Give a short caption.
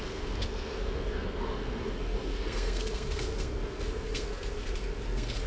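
Riding noise from a bicycle on an asphalt bike path: steady wind rumble on the mounted camera's microphone and tyre and frame noise.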